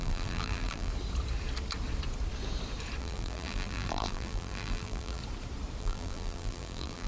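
Wind rumbling on the microphone, with a few sharp clicks from a baitcasting reel and line being handled, the loudest about one and a half seconds in.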